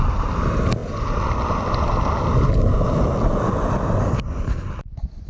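Portable gas camping stove burner running under a pot, a steady roaring hiss that breaks off abruptly near the end.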